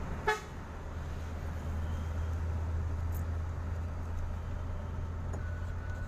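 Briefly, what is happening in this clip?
Truck diesel engine running with a steady low rumble, heard from inside the cab while driving.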